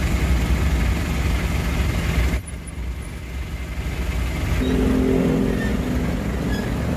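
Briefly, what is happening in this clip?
Steady low rumble of a vehicle's engine and road noise heard from inside the cab in slow traffic.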